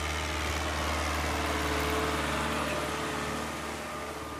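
New Holland 850 tractor's diesel engine working under load while pulling an eleven-tine cultivator through the soil. It runs steadily, growing louder to a peak about two seconds in, then eases off as the tractor passes.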